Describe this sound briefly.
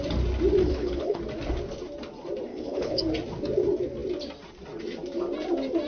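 Domestic pigeons cooing almost without a break, a low warbling coo that swells and fades in waves, with many short, high chirps from zebra finches scattered through it.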